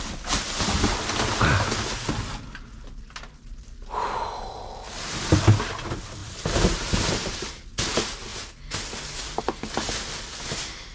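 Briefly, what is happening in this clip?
Handling and movement noise: rustling and footsteps with several knocks.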